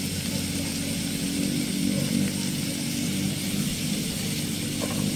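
Pork pieces sizzling as they fry in a pan on a portable gas stove, a steady hiss, over a continuous low engine-like drone.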